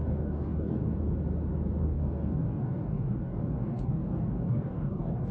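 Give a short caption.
Steady in-flight cabin noise of a Boeing 737-800 heard from an economy seat: an even rush of airflow and engine noise.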